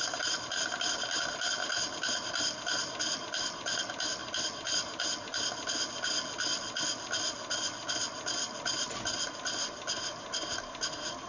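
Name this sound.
model steam engine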